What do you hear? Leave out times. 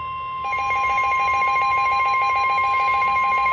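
Midland NOAA Weather Radio receiver going off for a severe thunderstorm warning.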